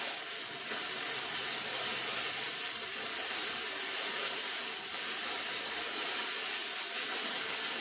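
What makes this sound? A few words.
welder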